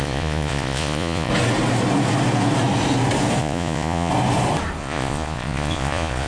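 Running noise of an S14 class diesel multiple-unit train in the vestibule between carriages: a loud steady rumble of wheels on rail with a low hum. About four seconds in, the hum drops lower as the doorway into the next carriage is passed.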